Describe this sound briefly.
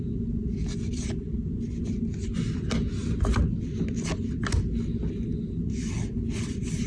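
Baseball cards being thumbed through by hand, stiff card stock sliding and rubbing against card stock in many short scratchy strokes over a steady low hum.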